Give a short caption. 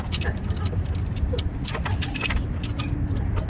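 Light metallic clicks and clinks of a valve spring compressor working on the valve springs and retainers of a Ford Model A four-cylinder engine block.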